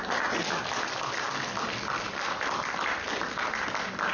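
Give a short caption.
Audience applauding.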